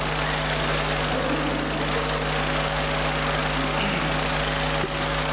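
Loud, steady machine drone: an even noise with a constant low hum under it, like a running motor or engine, dipping briefly about five seconds in.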